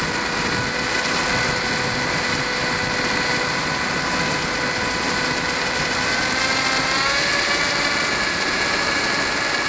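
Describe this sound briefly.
Small electric model plane's brushless motor and propeller running steadily as a whine over a hiss of wind.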